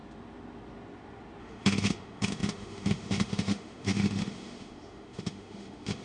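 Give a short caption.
An arc welder's electrode arcing against a circuit board in repeated bursts of crackling buzz.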